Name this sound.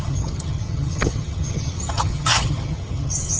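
ambience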